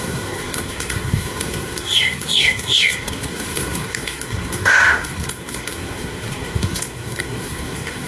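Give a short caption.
House crows cawing.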